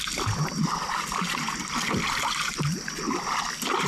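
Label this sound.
paddling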